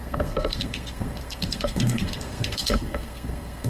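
Computer keyboard being typed on in short, irregular bursts of key clicks, with the sharpest cluster just before the end.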